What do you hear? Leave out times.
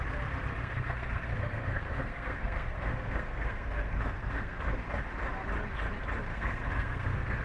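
A sailboat's engine running steadily at low speed as the boat motors slowly.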